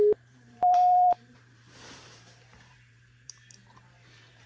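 Countdown beeps: a short low beep, then a single higher-pitched beep about a second in marking "go", in the style of a race-start countdown. A faint steady hum follows.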